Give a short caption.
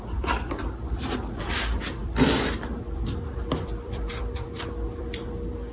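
Utility knife cutting packing tape and scraping along a cardboard box in a few short scratchy strokes.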